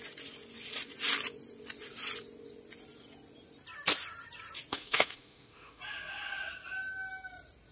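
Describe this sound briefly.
Dry corn husks and stalks crackling and rustling in sharp, irregular snaps as ears of corn are broken off and husked by hand.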